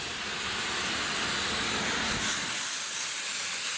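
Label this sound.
steam locomotive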